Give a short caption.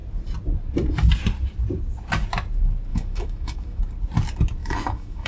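Small plastic docking-station casing being handled and turned over on a workbench: irregular light clicks, taps and knocks of plastic against plastic and the bench.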